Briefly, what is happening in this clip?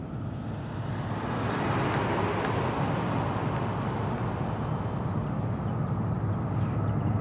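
BNSF double-stack intermodal freight train approaching and passing.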